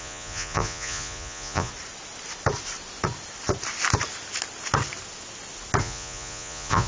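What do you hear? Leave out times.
A basketball being dribbled, each bounce a sharp thud.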